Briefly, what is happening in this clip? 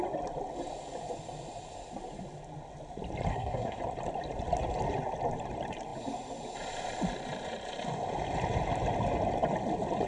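Scuba diver's breathing heard underwater through a GoPro's waterproof housing.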